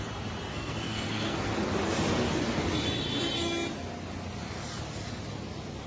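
Road traffic passing, loudest about one and a half to three and a half seconds in, with a vehicle horn tooting briefly about three seconds in.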